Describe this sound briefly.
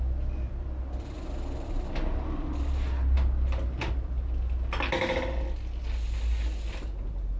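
Bicycle drivetrain turned by hand in a repair stand after the chain has been tensioned: the chain runs over the sprockets and the freewheel ratchets, with scattered clicks and rasping stretches.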